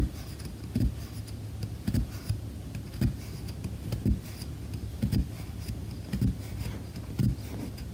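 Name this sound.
punch needle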